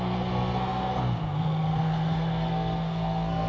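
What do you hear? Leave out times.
Porsche 911 GT3 race car's flat-six engine, heard from inside the cockpit, accelerating hard out of a corner.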